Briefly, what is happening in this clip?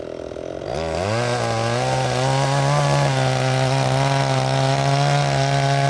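Two-stroke gasoline chainsaw at full throttle, cutting through a thick log.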